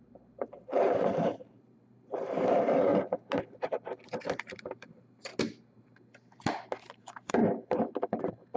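Hard plastic card holders scraped twice across a table, then clicking and knocking against each other as they are gathered into a stack.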